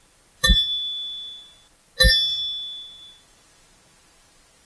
Sound effects > Objects / House appliances
Knife sound recording